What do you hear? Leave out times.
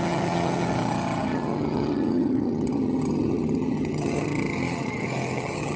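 Small petrol-engined mini tiller running steadily as its tines work the soil between the beds.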